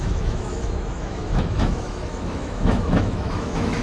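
Big Apple Coaster train rolling along its steel track, heard from a rider's seat: a steady heavy rumble of the wheels with a few clanks, the loudest about three seconds in.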